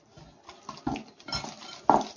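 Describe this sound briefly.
Gloved hand mixing an oily spice marinade in a glass bowl.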